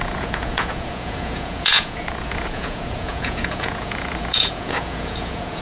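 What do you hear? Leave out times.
Metal screws and nuts dropped one at a time into containers of water, each landing with a short, sharp clink: about ten at uneven intervals.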